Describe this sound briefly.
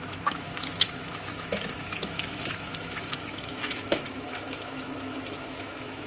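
Kitchen sounds at the stove.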